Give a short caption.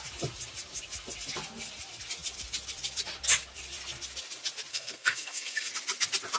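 Hand screwdriver turning screws out of a power-tool housing: a quick run of small clicks and scrapes from the screws turning.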